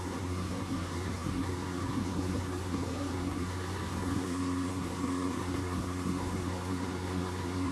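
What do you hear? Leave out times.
International Harvester 1480 combine running while harvesting wheat: a steady diesel engine drone over the hum of its header and threshing machinery.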